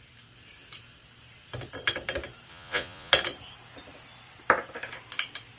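Small steel hardware, washers, a nut and bolt, clinking and clicking as it is handled, in a string of sharp, irregularly spaced clinks from about one and a half seconds in.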